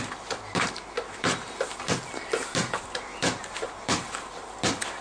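A steady series of sharp taps or knocks, about three a second.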